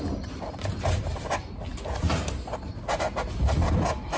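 Glass being pressed by hand into a VK Commodore's plastic door-mirror housing: scattered light plastic knocks and rubbing as it is pushed to clip into place, with no clear click yet.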